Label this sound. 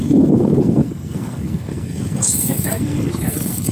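wind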